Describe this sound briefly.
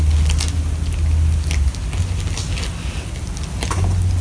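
Puppy chewing and gnawing on a plush toy: scattered faint crunching clicks, over a low hum that comes and goes.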